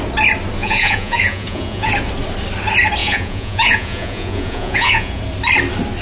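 Pet parrots (dusky lories and a peach-fronted conure) giving short, scattered chirps and squawks, roughly one or two a second, over a faint steady low hum.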